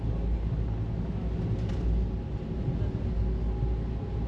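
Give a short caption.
Steady low engine rumble, with a faint steady hum above it.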